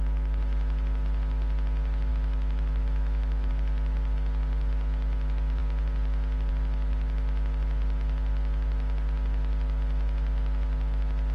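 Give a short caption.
Steady electrical mains hum, a deep drone with many evenly spaced overtones, over a faint hiss.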